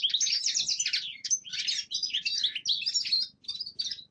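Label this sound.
finch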